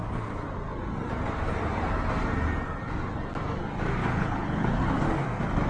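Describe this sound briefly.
Motorcycle engine running at low speed amid the rumble of slow traffic, with wind noise on the microphone.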